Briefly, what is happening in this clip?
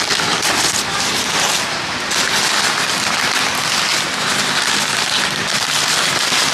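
Newspaper wrapping crumpling and crinkling as it is cut open and pulled off a plant, in dense, irregular crackles.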